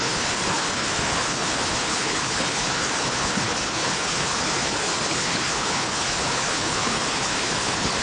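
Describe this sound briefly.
A steep mountain creek pouring over a waterfall into the pool below: a steady, unchanging rush of white water.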